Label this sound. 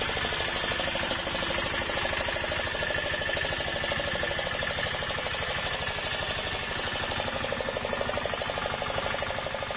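diesel engine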